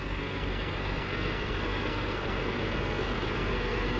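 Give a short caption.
A DAF eight-wheel grab lorry's diesel engine idling steadily, with a few brief drops in level.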